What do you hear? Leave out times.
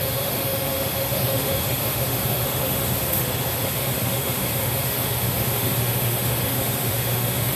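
TIG welding a front lower control arm joint: the arc and welder give a steady low buzz with an even hiss over it, unbroken throughout.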